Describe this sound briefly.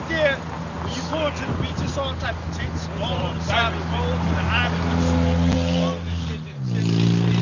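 A motor vehicle engine running with a steady low drone.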